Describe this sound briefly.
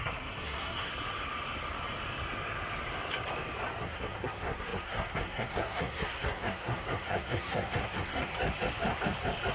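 Southern Railway Schools class three-cylinder 4-4-0 steam locomotive working a passenger train.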